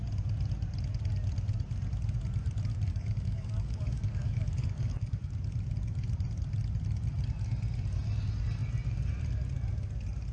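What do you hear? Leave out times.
Harley-Davidson V-twin motorcycle engine running as the bike rides slowly along a street, a steady low rumble.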